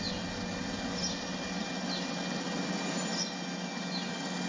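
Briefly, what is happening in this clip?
Wire-feed drive motor of a Miller Millermatic 180 Auto-Set MIG welder running steadily with the gun trigger held, pushing new welding wire through the gun's liner.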